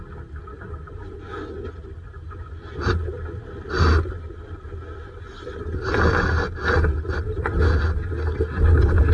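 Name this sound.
scraping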